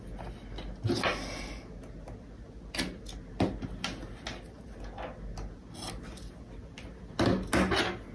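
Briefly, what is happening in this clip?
Hands sorting a diamond painting kit into small plastic storage containers: irregular clicks and taps of containers and lids, with a few short rustles of drill bags.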